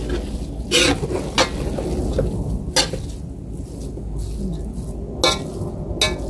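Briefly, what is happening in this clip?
Metal spoon stirring and turning fried rice in a large metal pot: scattered knocks and clinks of the spoon against the pot, with a couple of longer scraping rustles as the rice is turned over.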